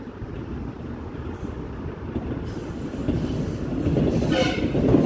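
Metro train approaching along an open-air curve, its rumble growing steadily louder, with a brief wheel squeal about four and a half seconds in.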